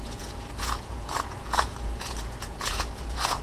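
Crinkling of thin white wrapping as a small wrapped item is unwrapped by hand, in about five short rustling bursts over a faint low hum.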